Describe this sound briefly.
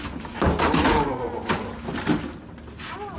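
Large cardboard packing box being lifted and slid off a plastic toy playhouse: a run of cardboard scrapes and knocks.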